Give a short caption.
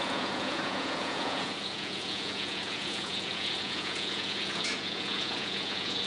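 Steady rushing roar of a commercial kitchen gas range.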